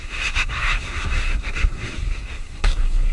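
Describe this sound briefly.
A motorcycle's electric starter cranking its air-cooled 250 single-cylinder engine in long attempts after it ran out of fuel and was primed.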